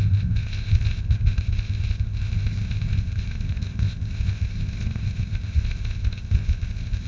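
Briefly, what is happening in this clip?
Engine of the vehicle carrying the camera, running while it drives through streets. Its pitch rises and falls in several spells as it speeds up and slows, over a heavy, steady low rumble.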